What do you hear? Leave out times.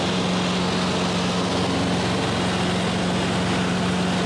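Cessna 150 Aerobat's four-cylinder Continental O-200 engine and propeller droning steadily under power, heard from inside the cockpit, with a strong low hum over a constant rushing noise.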